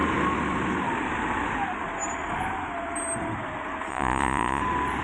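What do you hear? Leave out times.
Hindustan wheel loader's diesel engine working as the machine drives with a loaded bucket, a whine sliding up and down in pitch with the revs.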